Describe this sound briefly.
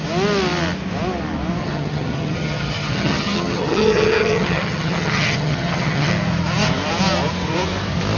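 Motocross bikes racing on a dirt track, their engines revving up and falling back again and again as riders accelerate, shift and pass.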